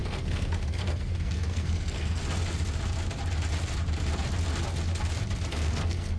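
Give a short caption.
Heavy rain hitting the windscreen and body of a moving vehicle, heard from inside the cab over a steady low drone of engine and tyres on the wet road.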